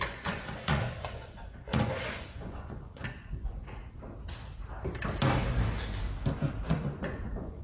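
Vise-grip locking pliers, modified as a rivet squeezer, being fitted and clamped over aluminium aircraft rivets: an irregular run of sharp metal clicks and clanks with scraping and handling noise between them, the loudest clank about five seconds in.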